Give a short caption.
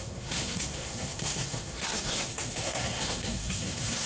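Cardboard packaging of a boxed water cooler being handled: scattered rustles, scrapes and light knocks, over a steady low hum.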